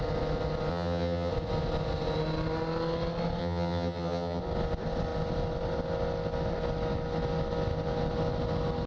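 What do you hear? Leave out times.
Yamaha XJ6's inline-four motorcycle engine running at a steady cruise with wind rush.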